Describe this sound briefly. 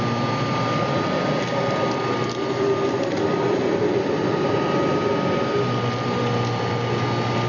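1981 Kirby Heritage 1 upright vacuum cleaner running on carpet: a steady motor hum with a high whine held over it.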